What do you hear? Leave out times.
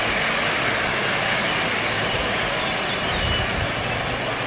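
5-inch gauge live steam model Duchess class locomotive and its riding truck running along the rails: wheels rumbling and clicking on the track.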